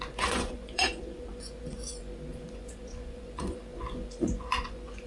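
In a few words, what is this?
spoon and bowl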